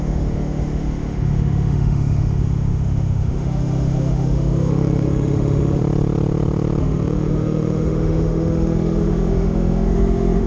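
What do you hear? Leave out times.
Honda CB500X parallel-twin engine and exhaust under way, the note climbing steadily as the bike gathers speed.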